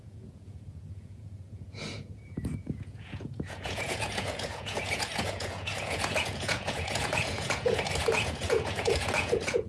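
Aibo ERS-1000 robot dog rubbing its nose against an inflated latex balloon dog: a faint rubbery rustling and scraping from about three and a half seconds in to about ten, with a quick run of short squeaks near the end. A few soft clicks come before it.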